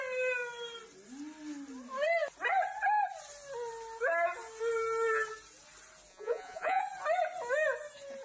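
Siberian husky howling and whining in a string of rising and falling yowls with short yips, protesting at being bathed.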